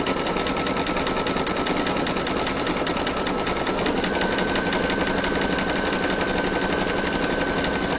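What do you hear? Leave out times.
Computerized embroidery machine stitching a free-standing lace design, its needle running rapidly and continuously. A steady motor whine underneath steps up and down slightly in pitch a few times as the stitching speed changes.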